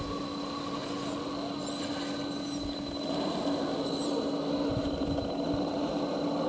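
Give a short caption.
Electric drive motor and gearbox of an Axial SCX10 II RC rock crawler whining steadily as it climbs, fading slightly as it moves away.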